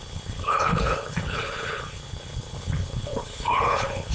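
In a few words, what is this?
breathing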